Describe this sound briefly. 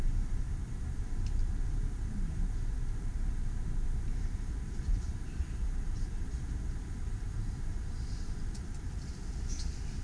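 Low, steady rumble of a train carriage rolling slowly on rails onto a ferry's rail deck, heard from inside the carriage, with an occasional short knock.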